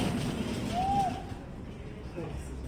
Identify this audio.
Soundscapes > Urban
Ambience Mexico City Indios verdes paradero night
Ambience in Mexico City at Indios verdes subway station 11 pm.
Ambience, Anuncio, CDMX, df, indios, Metro, Mexico, Mexico-City, night, noche, paradero, Perifoneo, verdes